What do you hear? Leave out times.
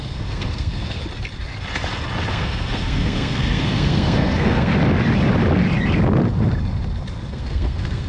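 Wind buffeting the microphone and tyre noise from an electric bike ridden fast on a dirt trail, a loud uneven rush that swells and eases, with a few sharp knocks over bumps.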